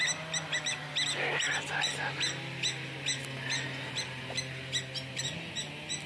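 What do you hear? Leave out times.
Lapwings (kiewiets) calling in alarm.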